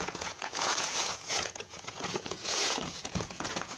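Plastic packaging of a toy slime set crinkling and rustling as it is handled and opened, in irregular bursts with small clicks; the loudest bursts come about a second in and again near three seconds.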